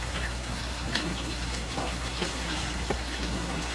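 A cat moving inside a cardboard cat box: a few faint, scattered ticks and taps of paws against the cardboard over a steady low hum.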